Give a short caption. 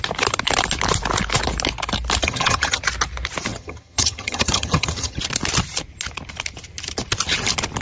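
Thin plastic packaging crinkling and rustling as small wrapped items are picked up and set down, with many irregular sharp clicks and taps.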